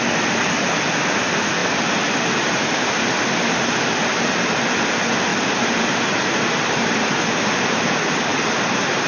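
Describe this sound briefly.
Steady rushing of river water pouring over a dam.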